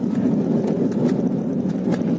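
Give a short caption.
Steady low cabin rumble of an Embraer E195 airliner rolling along the runway just after landing, with its spoilers deployed. A few faint clicks are scattered through it.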